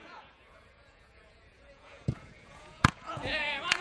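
A football struck twice on the pitch: a dull thud about two seconds in and a sharp crack about a second later. Players then shout loudly.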